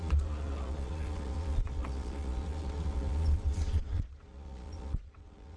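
Steady electrical hum in the recording, with two sharp clicks about four and five seconds in; after the first click the low hum drops and the sound goes quieter.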